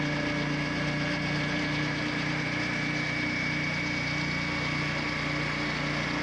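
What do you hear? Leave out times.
Engine of a portable swingblade circular sawmill running steadily.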